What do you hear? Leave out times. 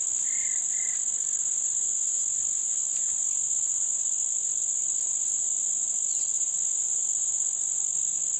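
A steady, high-pitched insect chorus that drones on without a break.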